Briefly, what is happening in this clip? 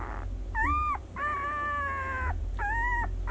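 Six-day-old White Swiss Shepherd puppies squeaking and whimpering: many short, high cries that rise and fall, one after another, over a steady low hum.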